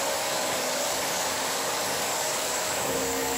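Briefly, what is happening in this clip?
McLaren supercar on a chassis dynamometer, its rear wheels spinning fast on the rollers: a loud, steady rush of tyre and roller noise with the engine running underneath.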